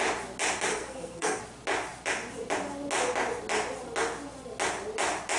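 Chalk tapping and scraping against a chalkboard while words are written: a string of short, sharp taps, about three a second and unevenly spaced.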